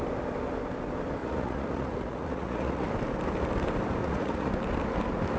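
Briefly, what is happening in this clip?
A 2016 Honda Africa Twin's parallel-twin engine running steadily at highway speed, mixed with wind and road noise rushing past the bike-mounted microphone.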